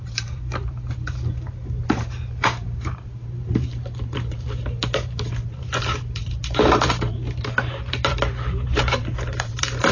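A small metal Kodak Brownie 8mm movie camera being handled and turned over in the hands: scattered light clicks and taps, with a short cluster about six and a half seconds in and another near the end.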